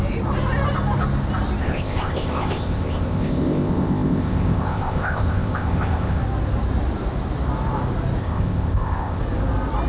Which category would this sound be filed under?
Soundscapes > Urban